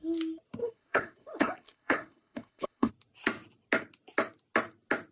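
Wire potato masher mashing banana in a plastic mixing bowl, the masher knocking against the bowl's bottom about twice a second in a steady rhythm.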